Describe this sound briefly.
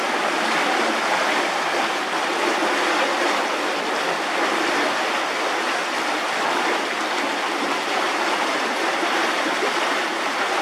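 A steady, even rushing noise that does not change, with no separate knocks or calls in it.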